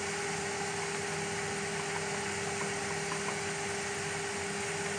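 A steady machine hum with one constant tone over an even hiss, unchanging throughout.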